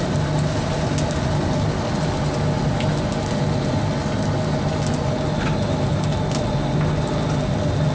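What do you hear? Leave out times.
Oak-fired chicken rotisserie running: a steady mechanical hum, with a few sharp crackles from the burning oak.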